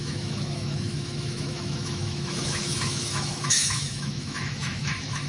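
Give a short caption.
Steady machine hum and hiss of workshop machinery.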